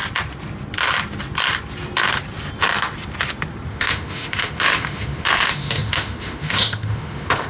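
A kitchen knife sawing through a fresh ear of corn with its husk on: about thirteen crunching strokes, roughly two a second, as the blade cuts the husk, kernels and cob. They stop shortly before the end.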